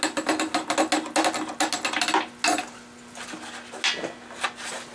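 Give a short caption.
Irregular small clicks, taps and clinks of a screwdriver and screws being worked out of the shroud of a Porter-Cable pancake air compressor.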